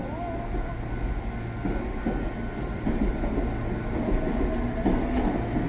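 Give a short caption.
Red Meitetsu electric train pulling out of the station, a whine rising in pitch as it gathers speed.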